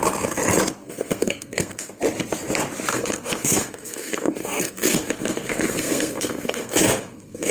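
Brown paper parcel wrapping and clear packing tape being handled and pulled at, crinkling and crackling irregularly, with several louder rustles.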